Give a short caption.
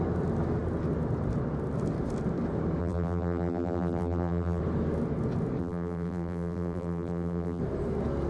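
Car engine and tyre noise heard from inside the cabin while driving.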